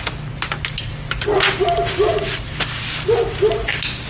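Workbench handling noise: a paper sheet rustling and scattered light clicks and knocks of a greasy CV joint being picked up and handled among rags, with a few short pitched sounds in the middle and a steady low hum underneath.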